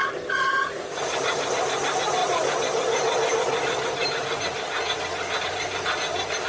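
A machine running steadily with a fast, even chatter, setting in about a second in after a few short shouts or calls.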